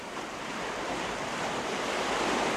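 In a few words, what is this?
ocean waves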